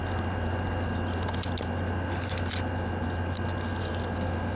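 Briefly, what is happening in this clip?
Box cutter slitting and scraping packing tape on a cardboard box, with scattered scrapes and crackles of the cardboard being handled.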